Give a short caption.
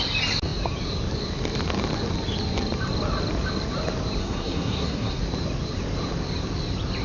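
Crickets chirping in a steady, fast, high-pitched pulsing trill over a low background hiss.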